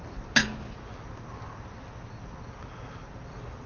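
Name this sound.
click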